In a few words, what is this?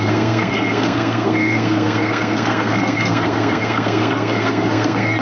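excavator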